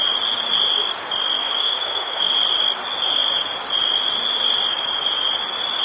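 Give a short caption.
Night-time chorus of crickets and other insects.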